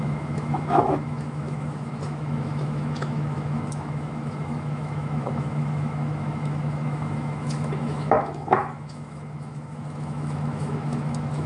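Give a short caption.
Close-up eating sounds of a person eating rice and fried fish by hand: squishy chewing and mouth noises with small clicks, and a couple of louder wet sounds, over a steady low hum.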